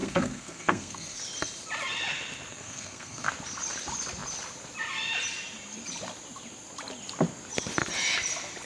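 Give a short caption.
Dugout canoe being poled along a river: knocks of the wooden pole against the hull and water splashing, over a steady high insect drone.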